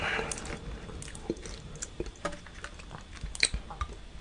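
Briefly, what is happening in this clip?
Close-miked chewing of chewy seafood: wet mouth clicks and smacks throughout.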